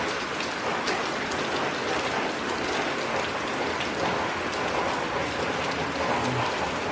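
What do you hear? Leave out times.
Steady rain falling, an even hiss with scattered drops ticking close by.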